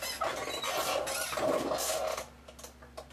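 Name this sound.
handling noise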